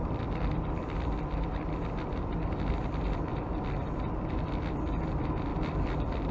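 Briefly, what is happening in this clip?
Car driving steadily at road speed, heard from inside the cabin: an even mix of tyre and road noise with engine hum.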